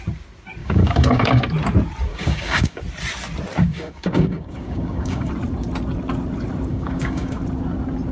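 Knocks and clatter of tools being worked in a sailboat's engine compartment while a leaking stern-gland packing nut is tightened. About halfway through, this gives way to the Alberg 30's inboard engine running steadily, a constant low hum, as the boat motors out of its slip.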